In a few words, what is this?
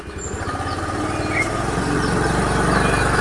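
vehicle engine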